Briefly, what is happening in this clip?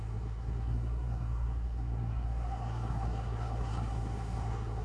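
The four-cylinder engine of a 1957 Mercedes-Benz 190 SL running as the car rolls slowly forward.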